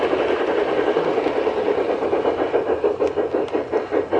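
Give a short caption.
LGB Mallet model steam locomotive running on garden-railway track.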